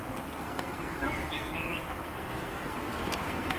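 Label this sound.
ambience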